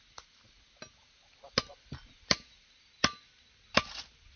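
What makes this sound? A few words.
hatchet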